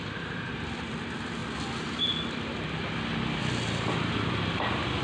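Handheld LPG gas torch burning with a steady rushing flame as it singes the hair off a goat carcass, with a few sharp crackles from the burning hair. A passing motor vehicle's engine hum grows in the second half.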